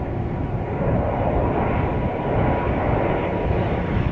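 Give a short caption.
Cessna 560XLS Citation twin-turbofan business jet on landing approach, passing low overhead.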